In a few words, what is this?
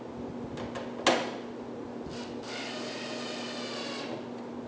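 drill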